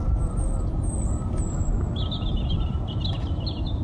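Small birds calling: three thin, high chirps in the first half, then a quick run of lower chattering notes from about halfway to near the end, over a steady low outdoor background rumble.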